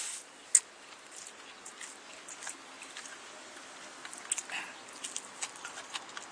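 Close-miked chewing and mouth sounds of a person eating a boxed lunch with chopsticks: a short noisy burst at the start, a sharp click about half a second in, then scattered small wet smacking clicks.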